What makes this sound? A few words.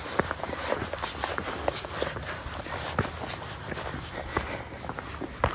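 footsteps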